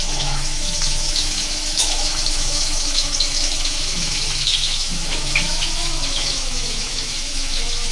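Cauliflower, potato and carrot pieces sizzling steadily in hot oil in an iron kadai, with a few short scrapes of a metal spatula against the pan.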